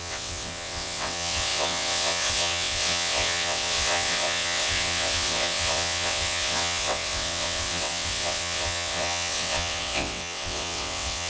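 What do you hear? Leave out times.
Freshly added chopped onions sizzling in hot oil with cashews, tomatoes and green chillies, stirred with a spatula that clicks and scrapes against the pan.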